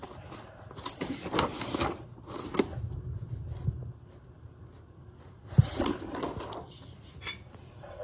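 Rustling and light clinking as ceiling fan parts and small hardware are handled, in irregular spells, with one sharp knock about five and a half seconds in.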